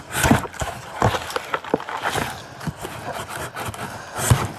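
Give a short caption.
Cardboard box packaging being handled and pulled open: irregular knocks, scrapes and rustles.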